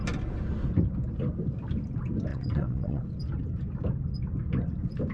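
Small waves lapping and slapping irregularly against the hull of an anchored small boat, over a steady rush of wind on the microphone.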